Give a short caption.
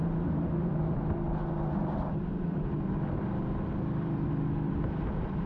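Straight-piped 540 cubic inch Donovan aluminum big-block V8 of a 1969 Z28 Camaro cruising on the street.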